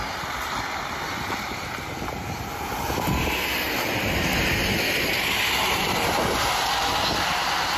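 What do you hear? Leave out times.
Route bus engine running as the bus pulls through an intersection and drives past.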